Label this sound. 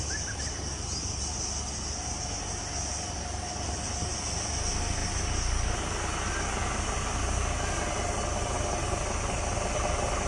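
engine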